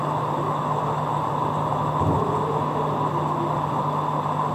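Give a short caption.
Aquarium pump running: a steady low hum under an even hiss.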